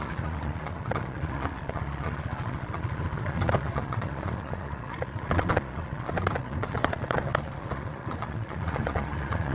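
A vehicle engine running steadily as it drives, with frequent short knocks and rattles from the body over a rough road.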